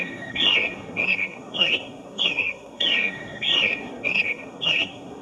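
A songbird chirping over and over: about ten short whistled notes, evenly spaced roughly every half second, over a faint steady high tone and hiss from an old film soundtrack.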